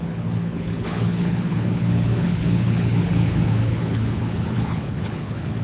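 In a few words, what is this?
engine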